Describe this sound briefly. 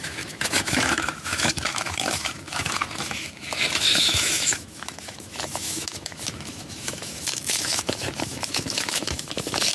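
Paper and foil packaging of Happy Meal Pokémon card packs crinkling and tearing in fits and starts as the packs and boxes are opened, with the cards handled between the hands.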